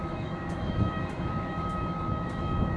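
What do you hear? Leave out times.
Steady whine of a jet airliner on the apron: one constant high tone with fainter tones above it, over an uneven low rumble.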